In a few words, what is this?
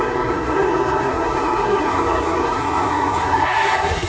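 passenger train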